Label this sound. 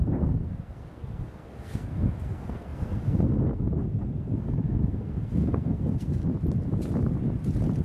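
wind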